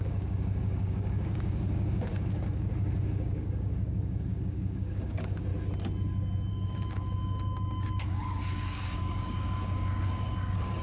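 Chevy Tahoe's V8 running steadily at idle, now that its spark plug wires have been moved one notch on the distributor to correct the timing. A steady high tone sounds for several seconds from about the middle on, with a few clicks.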